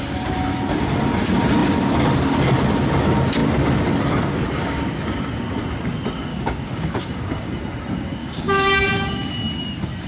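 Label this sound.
train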